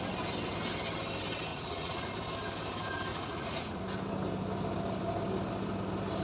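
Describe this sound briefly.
Homemade bench circular saw ripping mahogany boards lengthwise.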